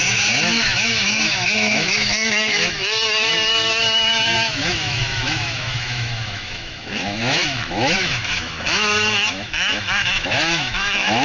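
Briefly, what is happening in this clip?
Off-road dirt bike engine heard close up from the bike, revving up and down constantly as the throttle is worked through the woods trail.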